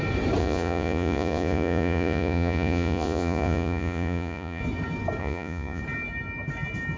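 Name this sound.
freight train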